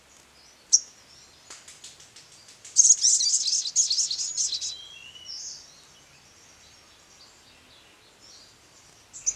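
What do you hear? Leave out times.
Male olive-backed sunbird (sogon) singing: three bursts of fast, high trilling chatter.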